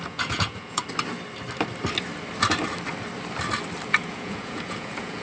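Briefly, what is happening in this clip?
Rustling and light plastic clicks from gloved hands handling the wires and plastic connectors on a fuel pump module, in irregular short bursts.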